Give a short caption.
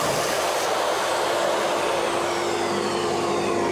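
Jobsite table saw ripping a thick hardwood board, a loud steady cutting noise.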